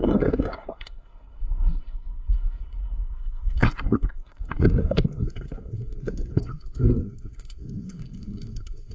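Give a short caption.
Water sloshing and gurgling heard through an underwater camera, a steady low rumble with scattered clicks.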